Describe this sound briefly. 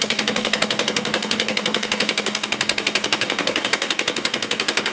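Peter (Petter) single-cylinder diesel engine running a tube-well pump, with a fast, even beat that never lets up, over water gushing out of the pump's outlet pipe.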